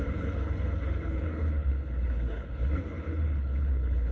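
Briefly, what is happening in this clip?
Triumph Dolomite Sprint's 2.0-litre slant-four engine heard from inside the car's cabin, running steadily while the car drives slowly. The deep drone rises and falls a little in pitch.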